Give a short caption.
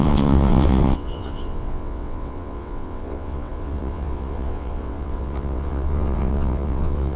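Car driving, heard through a dashcam's microphone: a steady rumble of road and engine noise with many faint ticks.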